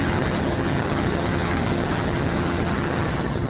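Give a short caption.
Air rushing over a key fob camera mounted on a slope-soaring ST Fox glider, a loud, steady wind noise that swells and eases as the plane dives and banks.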